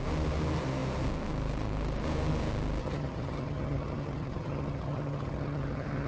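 A steady low rumble, loud and unbroken, with no distinct events in it.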